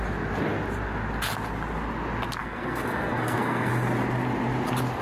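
Road traffic: a motor vehicle's engine running as a steady low hum and rumble, with a few sharp clicks.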